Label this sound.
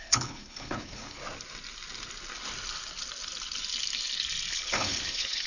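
frying pan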